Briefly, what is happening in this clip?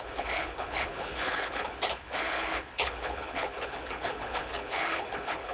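Cricut cutting machine cutting iron-on vinyl: its motors drive the blade carriage and mat in short runs.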